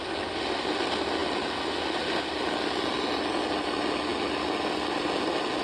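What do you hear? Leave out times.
AM radio receiver hissing with static on a frequency carrying no audible programme.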